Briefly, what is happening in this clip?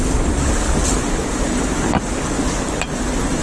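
Water splashing and lapping along the hull of a moving kayak, with wind buffeting the microphone.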